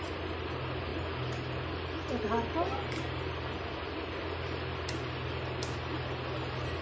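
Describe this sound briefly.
A steady low hum and hiss, with a few faint sharp clicks as a kitchen knife trims the thick stems and veins from taro leaves over a wooden board.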